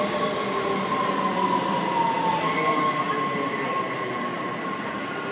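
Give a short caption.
Washington Metro railcar running on the rails, heard from on board, with the wheels squealing.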